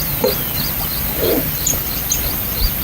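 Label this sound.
bird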